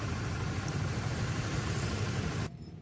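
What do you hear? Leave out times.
Honda Supra GTR 150 single-cylinder engine idling steadily.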